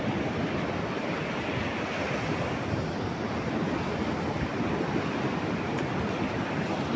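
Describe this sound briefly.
High waves breaking and washing up a sandy beach in a steady rush of surf, with wind buffeting the microphone.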